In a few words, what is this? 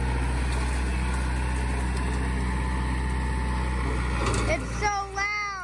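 tractor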